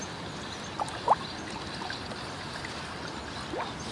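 A crucian carp jumping and splashing at the surface of a pond: faint, brief water splashes, the loudest about a second in and another near the end.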